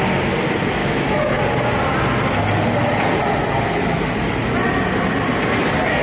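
Busy railway station concourse ambience: a steady hum of noise with indistinct voices of passengers.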